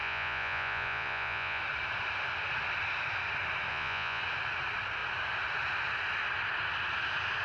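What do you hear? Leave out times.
Boeing 737-800's CFM56-7B turbofan engines running at taxi power.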